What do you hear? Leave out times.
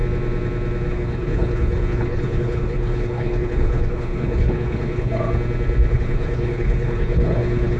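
A steady electrical hum made of several steady tones, with a low rumble beneath. Over it come a few faint eating sounds and soft clicks of a metal fork against a styrofoam food box.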